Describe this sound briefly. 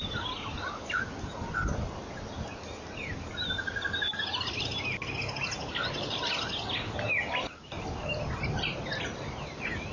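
Many small birds chirping and twittering in quick, overlapping calls, with a low rumble now and then underneath.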